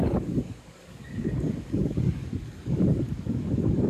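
Wind buffeting the microphone: a low, gusty rumble that swells and dips several times.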